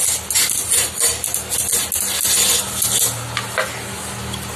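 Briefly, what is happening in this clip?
Young raw green papaya being sliced against a boti (a curved floor-mounted kitchen blade).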